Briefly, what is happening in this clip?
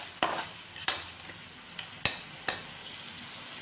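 Blue crab pieces and onion sizzling in a wok while a metal spatula stirs them, scraping and knocking against the pan about a dozen times.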